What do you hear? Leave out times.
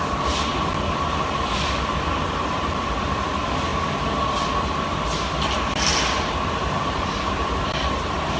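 Steady roar of a glassblower's reheating furnace (glory hole) running, with a faint steady whine over a low rumble.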